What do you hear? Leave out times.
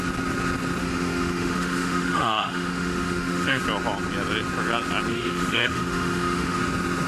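Kawasaki ZX-10R inline-four engine cruising at highway speed, its note holding one steady pitch over a rushing wind and road noise.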